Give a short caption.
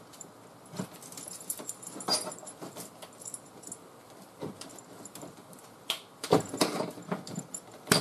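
Steel chain of a mini pogo pulling stick clinking and rattling as the stick is levered against a crumpled steel fender to pull the dent out, with irregular metal clicks and clanks.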